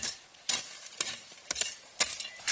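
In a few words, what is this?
chopping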